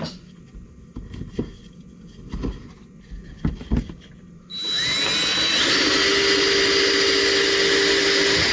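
A few knocks as a wooden stake is handled on the bench. About halfway in, a cordless drill with a 5/8-inch bit spins up, its whine rising, and bores steadily through the stake. It stops just before the end.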